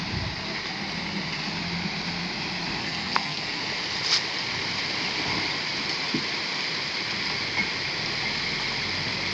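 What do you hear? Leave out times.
Water running steadily across a dirt road through a shallow ford, with a loaded Toyota pickup's engine pulling away uphill.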